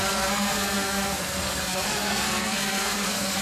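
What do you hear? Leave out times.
Quanum Venture quadcopter's motors and propellers buzzing in flight, the pitch rising and falling as the throttle changes while it hovers and comes down.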